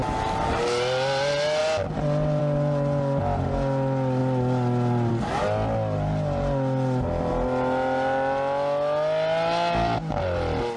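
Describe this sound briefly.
Lamborghini Aventador V12 engine pulling hard through the gears, its pitch climbing and dropping back again and again with each shift and change of throttle along the road.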